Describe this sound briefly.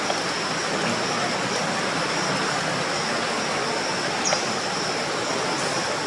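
Steady high-pitched insect drone over a background hiss.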